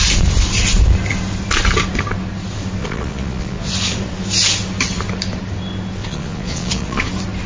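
Cotton print fabric being handled on a table: a few scattered soft rustles and brushes over a steady low hum.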